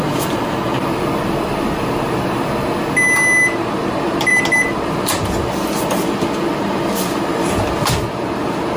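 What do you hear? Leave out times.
Countertop microwave oven: its door opens and shuts with plastic clunks.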